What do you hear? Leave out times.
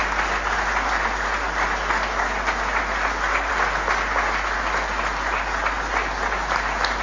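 A large audience applauding steadily.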